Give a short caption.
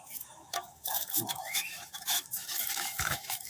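Rustling and tearing of grass and weeds handled and pulled by hand.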